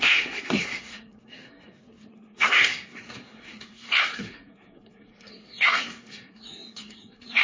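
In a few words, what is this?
puppy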